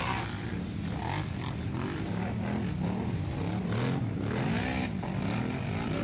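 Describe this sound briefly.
Several quad bikes (ATVs) revving hard as they churn through a deep mud crossing, their engine notes rising and falling as one after another passes, with mud and water splashing.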